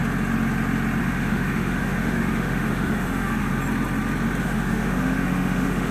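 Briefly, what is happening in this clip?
LS compact tractor's diesel engine running steadily while pulling a box blade over loose dirt.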